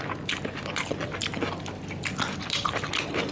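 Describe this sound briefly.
A person chewing and smacking mouthfuls of Schezwan fried rice eaten by hand, with wet clicks and smacks coming irregularly throughout.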